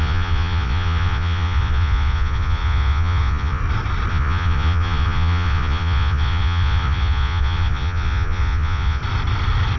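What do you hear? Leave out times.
Wind rushing over the camera microphone of a paraglider in flight: a steady low buffeting rumble with a hiss above it, swelling and easing a little.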